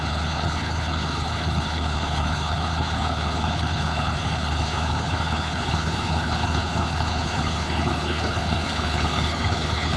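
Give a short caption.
Caterpillar Challenger 95E tracked tractor's six-cylinder diesel running steadily under load while pulling a four-furrow plough, slowly growing louder as it draws near.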